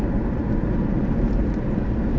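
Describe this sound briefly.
Steady road and engine noise heard from inside a moving car.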